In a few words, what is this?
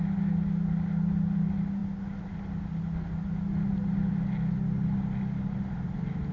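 bicycle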